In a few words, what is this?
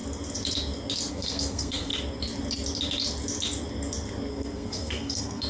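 batter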